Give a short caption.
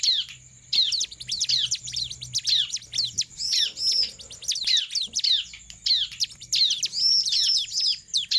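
Bar-winged prinia (ciblek) calling in a fast, unbroken chatter.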